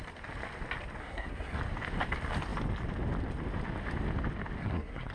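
Wind buffeting a helmet-mounted camera's microphone as a mountain bike descends a rocky dirt trail at speed, with a loud low rumble and scattered short knocks and rattles from the bike and tyres over the stones.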